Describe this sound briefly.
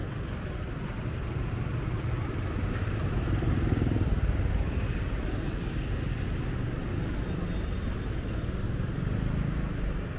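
Street traffic.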